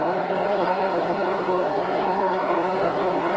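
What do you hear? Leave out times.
Petzholdt PDSM double-screw mixer running empty, its electric drives turning the mixing screws and agitator in the open pan: a steady machine hum with several held tones.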